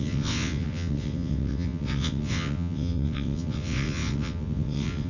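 A thin metal tool scraping and clicking against a freshly built wire coil on a vape atomizer's build deck, in short scratchy strokes in several clusters, to even out the coil's hot spots. A steady low hum runs underneath.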